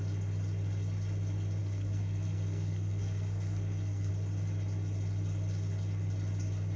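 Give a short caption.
Running aquarium equipment: a steady low electric hum from the pump, with the even hiss and bubbling of water being churned and aerated at the surface.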